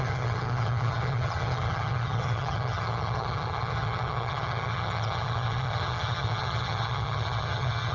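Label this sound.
tractor engine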